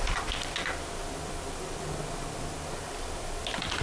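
Computer keyboard typing: a few keystrokes about half a second in, then a quick run of keystrokes near the end.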